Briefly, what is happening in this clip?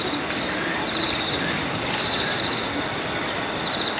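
Steady outdoor chorus of insects, a fast pulsing trill that runs on without a break.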